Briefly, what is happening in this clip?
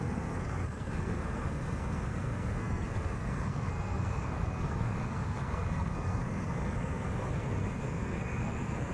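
Steady drone of a small propeller plane's engine and propeller, heard inside the cabin in flight.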